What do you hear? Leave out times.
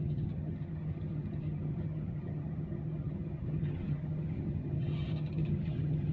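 Cabin noise of a 2022 Daihatsu Ayla X on the move.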